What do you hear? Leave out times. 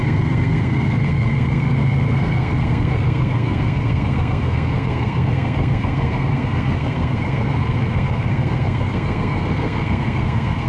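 Large lifted mud-bogging truck's engine idling steadily, with a steady high-pitched whine above the low hum.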